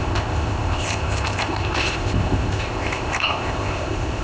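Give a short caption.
A few faint clicks and light clinks as the fan's light kit is handled, its glass shades and bulbs touched, over a steady low hum.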